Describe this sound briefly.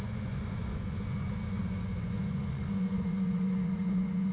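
Yamaha MT-09's three-cylinder engine pulling away.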